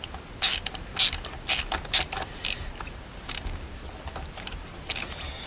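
Hand ratcheting screwdriver with a T15 Torx bit clicking in short irregular bursts as it works out a stripped 3 mm Allen bolt.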